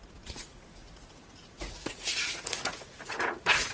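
Paper instruction booklet rustling as its pages are handled and turned. There is a light tap about half a second in, then two stretches of crinkling rustle in the second half.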